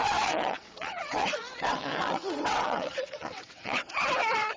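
A dog making short yips and whines while biting at a cloth, with loud rough noisy bursts near the start and about halfway through.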